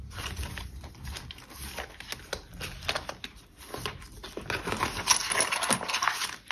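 Paper banknotes and cash envelopes rustling and crinkling as they are handled, with scattered small clicks and taps.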